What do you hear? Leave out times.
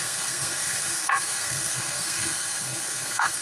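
Kitchen knife cutting potatoes on a wooden chopping board: about seven separate short, sharp knocks at uneven intervals as the blade goes through and strikes the board. A faint steady hiss lies underneath.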